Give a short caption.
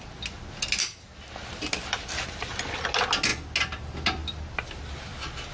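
Socket ratchet clicking in short runs as the brake caliper's mounting bolt is backed out, with scattered metallic clicks and knocks.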